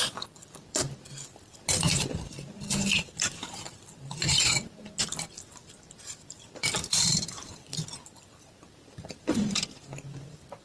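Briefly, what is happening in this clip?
A metal spoon clinking and scraping inside a drinking glass, with close-miked eating noises.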